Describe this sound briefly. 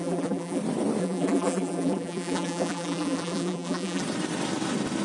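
Motorcycle running steadily at cruising speed, heard from the pillion seat.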